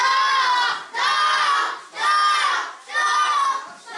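A group of children shouting together in chorus: four loud shouts about a second apart.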